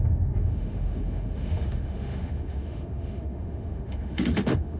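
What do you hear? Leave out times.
A car driving, heard from inside the cabin.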